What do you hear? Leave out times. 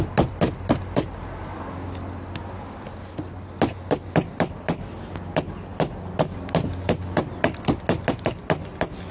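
A hand-held piece of milky quartz striking a quahog shell held on a granite stone, chipping the shell into smaller pieces.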